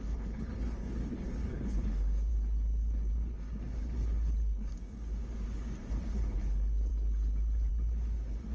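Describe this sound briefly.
Off-road vehicle driving slowly along a rough sandy dirt trail, heard from inside the cab: a steady low rumble of engine and tyres that swells and dips with the bumps.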